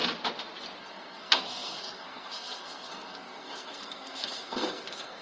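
Vending machine's push-flap delivery door knocked about as a hand reaches in for the dispensed containers: a clatter at the start, a sharp knock about one and a half seconds in, and a softer rustle near the end, over steady background noise.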